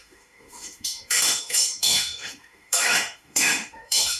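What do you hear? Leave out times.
Wire-mesh skimmer scraping and clinking against a metal kadai and a steel bowl as crisp fried cornflakes are scooped out and tipped across.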